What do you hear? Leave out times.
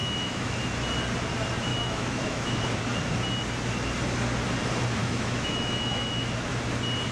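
Steady din of newspaper mailroom machinery with a low hum, over which an automatic guided vehicle's warning beeper sounds in short, irregularly spaced high beeps.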